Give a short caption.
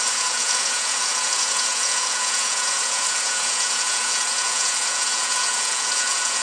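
1968 Kenmore top-loading washer filling for a warm wash: water sprays into the tub with a steady rush and a few steady whining tones over it, with no agitation yet.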